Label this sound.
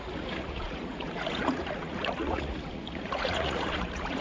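river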